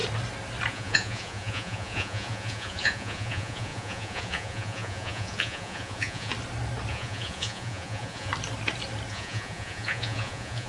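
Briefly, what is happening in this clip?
Close-up eating sounds: wet chewing and lip smacks with scattered small clicks as mussels are picked from their shells by hand, over a steady low hum.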